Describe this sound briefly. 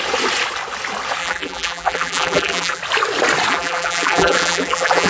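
Feet wading through a shallow stream.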